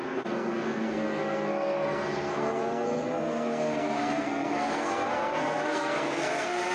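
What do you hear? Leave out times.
Endurance-racing motorcycle engines at high revs, the pitch climbing and falling as the bikes accelerate and shift.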